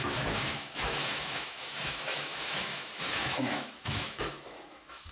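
Thin plastic tube sheeting rustling and crinkling in uneven surges as it is pulled down over a toilet, dying away about four and a half seconds in.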